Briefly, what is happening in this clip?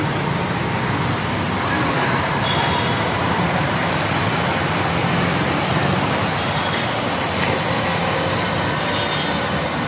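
Steady background road-traffic noise, a continuous even rumble and hiss with no distinct events.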